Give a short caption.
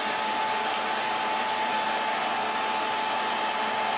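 Hair dryer blowing steadily: a rush of air with a steady motor whine.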